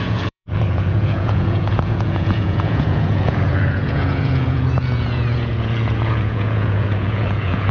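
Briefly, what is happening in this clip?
Propeller-driven airplane flying past with a steady engine drone.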